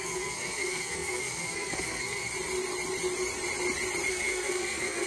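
KitchenAid Artisan tilt-head stand mixer running steadily, its motor giving a constant hum with a high whine as the beater mixes cake batter.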